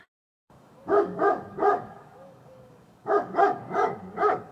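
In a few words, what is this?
dog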